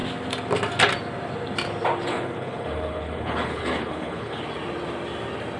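A few light knocks and soft handling sounds as a steel ruler and a tape measure are set down on folded cotton cloth, mostly in the first two seconds, over a steady background hiss.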